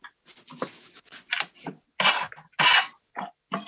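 Irregular rustling and clattering of objects being handled, a string of short knocks and scrapes that comes closer together in the second half.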